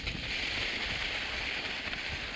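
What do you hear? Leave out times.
Wind buffeting the microphone over the steady rumble and rattle of a mountain bike riding dirt singletrack, with stretches of louder hiss from the tyres on the trail surface.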